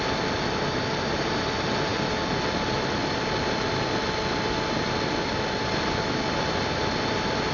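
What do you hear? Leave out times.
Onboard sound of a Multiplex Easystar 2 RC model plane in flight. Its electric pusher motor and propeller run at a steady pitch, with a high whine that drifts slightly, under a constant rush of wind.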